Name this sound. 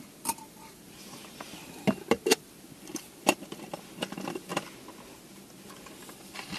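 coffee grinder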